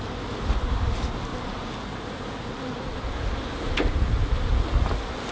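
Honeybees in a wooden shipping package buzzing steadily as the box is lifted and tipped to pour them into the hive. Low rumbles of handling come and go, with a sharp knock about three and a half seconds in.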